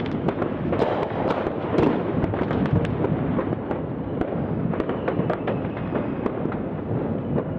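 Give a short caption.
New Year fireworks going off from many launch points across a city at once: a continuous barrage of overlapping bangs and pops with no pause.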